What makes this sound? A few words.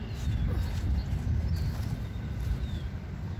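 soil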